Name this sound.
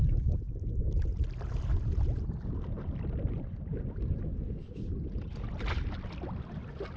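canoe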